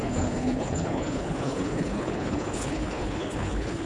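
Steady, even background noise with no speech, like a distant hum of traffic or room rumble.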